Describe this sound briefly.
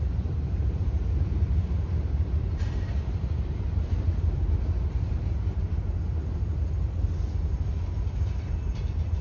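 Freight train of covered hopper cars rolling past: a steady low rumble of steel wheels on rail.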